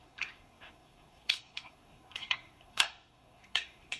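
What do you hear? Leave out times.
Crab shells cracking and snapping as they are broken open by hand to get at the meat.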